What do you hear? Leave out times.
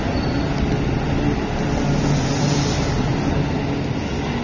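JR West 221 series electric train pulling out of the platform and accelerating past and away, a steady, loud rumble of motors and wheels on the rails.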